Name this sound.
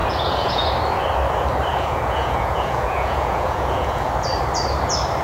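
songbird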